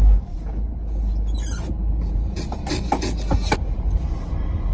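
Van engine running just after being started, a steady low rumble heard from inside the cab, with a brief louder surge at the very start. A few short clicks and knocks come between about one and a half and four seconds in.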